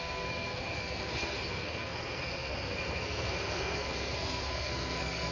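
An engine running steadily, a low drone with a faint steady whine above it.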